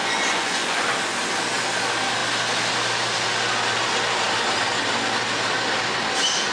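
Pacific National NR-class diesel-electric locomotives running at the platform: a steady engine hum over a noisy rumble, with a brief high squeal near the end.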